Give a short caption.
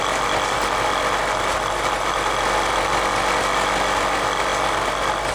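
Steel spatulas scraping and pushing frozen dragon fruit ice cream across a chilled steel ice cream roll pan, rolling it up, over the steady hum of the machine.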